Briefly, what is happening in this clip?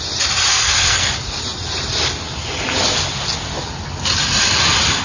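Dry fallen leaves rustling and crunching in irregular bursts as they are cleared up, with a few sharp clicks among them.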